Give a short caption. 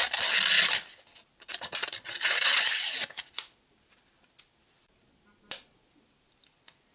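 Victorinox Swiss Champ multitool being handled: its metal tools clicking as they are pulled open and folded, with long stretches of dense metal scraping and rubbing.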